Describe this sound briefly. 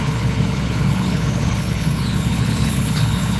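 Diesel engines of two working hydraulic excavators, a Hitachi EX200-5 and a long-reach Sumitomo SH120-3, running steadily.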